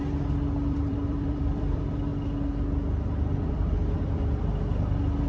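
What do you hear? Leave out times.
Machinery on a whitebait fishing boat running with a steady droning hum.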